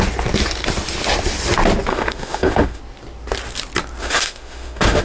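Hands handling cardboard boxes: irregular rustles, scrapes and knocks of cardboard. The sharpest knocks come about two seconds in and near the end.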